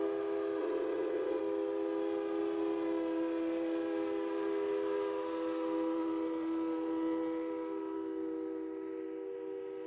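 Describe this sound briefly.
Steam locomotive's chime whistle blowing one long, unbroken chord of several notes at once.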